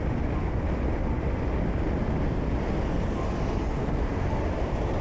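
Steady wind and road rumble from a vehicle travelling at speed on a highway. Near the end a vehicle horn starts sounding, one steady note.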